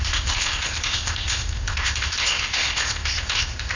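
Computer keyboard typing: quick, uneven keystrokes, faint, over a steady low hum.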